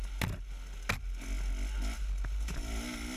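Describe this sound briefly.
KTM dirt bike engine revving up and down as the bike is ridden over a rough wooded trail, with wind buffeting the bike-mounted microphone and frequent sharp knocks and clatter from the bike hitting bumps.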